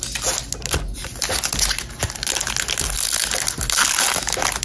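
Foil wrapper of a Topps baseball card pack crinkling and tearing as it is pulled open by hand, getting louder about halfway through.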